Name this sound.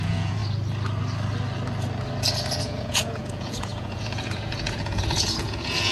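outdoor ambience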